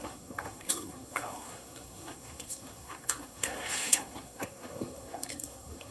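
Close-up chewing and mouth sounds of a person eating roti dipped in egg curry, with irregular short wet clicks and smacks.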